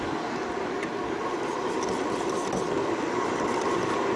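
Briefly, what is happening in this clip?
Electric kitchen mixer motor running steadily, getting a little louder.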